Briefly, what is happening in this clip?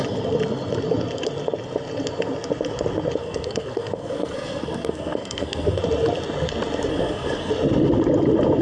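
Underwater recording: gurgling bubbles.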